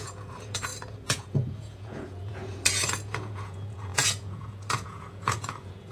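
Steel pan and utensil clinking and scraping as cooked carrot, tomato and green chilli pieces are scraped into a stainless steel mixer-grinder jar. It is a run of irregular clinks, with longer scrapes about two and a half seconds in and again about three and a half seconds in.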